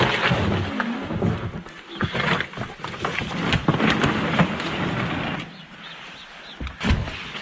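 Knocking, scraping and crunching of a boat and broken shore ice as a man clambers from the ice into the boat, with a heavy thump near the end.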